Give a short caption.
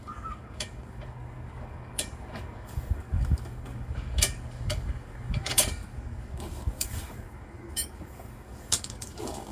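Scattered clicks, knocks and light metallic clinks of parts and tools being handled while a car's wiper linkage is fitted.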